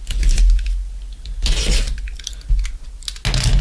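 Cardboard shipping case being handled and opened, its cut packing tape and flaps scraping and crackling in short bursts with scattered clicks, the loudest rustle near the end.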